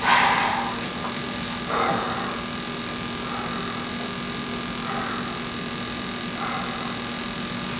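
Soft breaths into a plastic oxygen face mask, five of them about a second and a half apart, the first the loudest, over a steady electrical mains hum.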